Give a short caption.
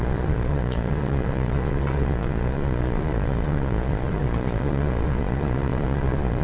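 Airbus A320 airliner in flight, heard inside the passenger cabin: a steady low rumble of jet engines and rushing air. It keeps an even level throughout.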